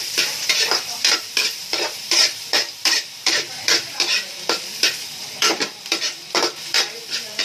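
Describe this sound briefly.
Long metal spatula scraping and clinking against a metal wok as garlic is stirred in hot oil, with a light sizzle underneath.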